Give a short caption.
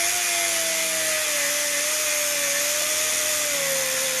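A 5-inch air angle grinder with a 1 mm cut-off disc cutting through the steel shell of a refrigeration receiver tank.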